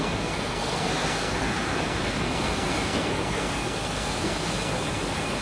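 Packing machinery on a bottling line running: a steady, even mechanical noise with no distinct strokes or pauses.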